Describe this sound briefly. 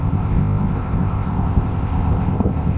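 Wind rushing over the microphone and tyre noise from a bicycle descending a mountain road at speed: a loud, steady rush that holds unbroken throughout.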